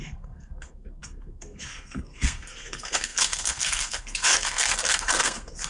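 Light clicks of trading cards being handled, then a foil card pack torn open and crinkled from about three seconds in, with a last burst of crinkling near the end.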